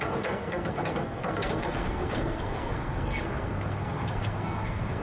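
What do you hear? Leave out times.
Steel ball mount being worked into a hitch extension's receiver tube.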